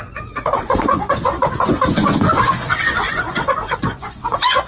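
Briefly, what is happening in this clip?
Chickens clucking and cackling in quick, repeated calls.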